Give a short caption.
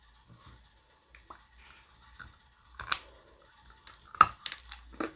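Close-up biting and chewing of a piece of dry grey edible clay (Uyghur grey clay).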